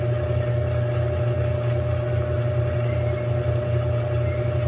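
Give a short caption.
GE Imagination 10 kg top-loading washing machine (LVGE1020) in its final spin at 670 RPM, the basket spinning at a constant speed. The motor and drum give a steady low hum with a steady whine above it.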